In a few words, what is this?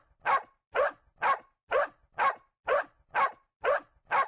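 dog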